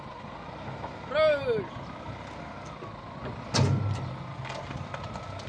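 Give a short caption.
Diesel engine of a Caterpillar wheel loader running under load as it tows a dead tank truck on a chain, with a steady, slightly wavering whine.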